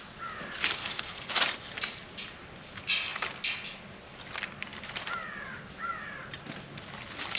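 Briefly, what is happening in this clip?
Birds feeding at a plate of peanuts: scattered sharp clicks and knocks as the peanuts are picked at and moved.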